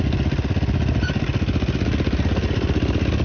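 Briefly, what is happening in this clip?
Enduro dirt-bike engine running with a steady, rapid low pulse.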